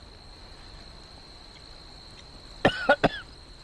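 A man coughing about three times in quick succession near the end, set off by tasting salty dry soup-mix powder.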